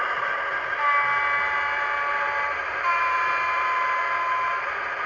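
Sound-fitted model Class 56 diesel locomotive playing its recorded horn through its small speaker: two held notes about two seconds each, the second a little higher, over the steady idling engine sound.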